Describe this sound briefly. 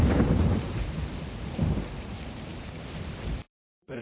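Thunderstorm.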